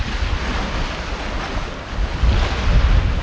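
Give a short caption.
Sea water rushing and splashing past the hulls of a sailing catamaran under way, with wind buffeting the microphone in an uneven low rumble.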